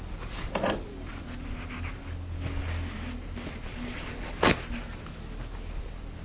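Objects being handled on a barber's wooden counter: two sharp knocks, one about half a second in and a louder one about four and a half seconds in, with light handling sounds between, over a steady low hum.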